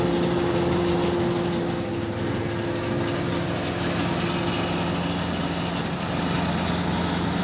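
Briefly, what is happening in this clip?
Tractor-driven Gautam groundnut thresher running steadily under load, a continuous mechanical hum of engine and threshing machinery with a broad rushing noise from its blower and shaking sieves.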